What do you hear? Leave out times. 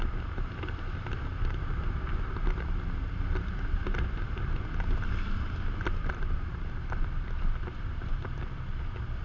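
Motorcycle ride on a wet road heard from a helmet camera: wind buffeting the microphone over the engine and the hiss of tyres on wet tarmac.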